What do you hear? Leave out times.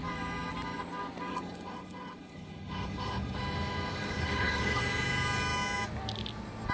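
Cars driving past on a highway with a car horn held in one long, steady blast.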